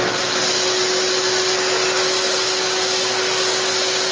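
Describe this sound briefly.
Shop vac switched on.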